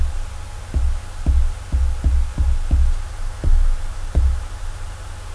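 Fingertips tapping the touchscreen of an Ag Leader Integra display while text is typed on its on-screen keyboard: about a dozen soft taps at uneven intervals, with a pause of about a second near the end, over a steady low hum.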